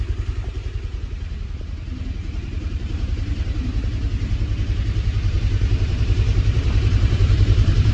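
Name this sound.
hum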